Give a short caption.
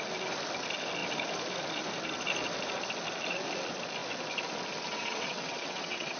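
Steady din of a busy model-show hall: crowd murmur mixed with the engine and running noise of radio-controlled model trucks and construction machines.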